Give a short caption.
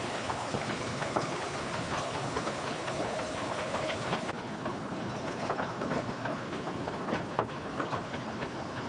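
The 1928-built Amemiya No. 21 forest-railway steam locomotive running with its train, steam hissing over the steady running noise of the train on the rails.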